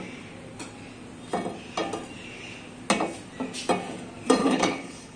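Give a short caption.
Metal spoon and frying pan clinking and knocking as oil is spread around the pan: scattered knocks.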